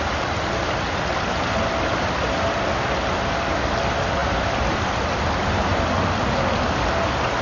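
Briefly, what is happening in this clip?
Shallow river flowing over a rocky riffle: a steady rush of water.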